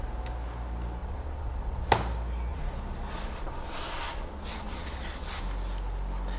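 A Dell Latitude 5500 laptop's lid snaps shut with one sharp click about one and a half seconds in. Soft rubbing and handling noises follow as the closed laptop is turned over onto a wooden tabletop.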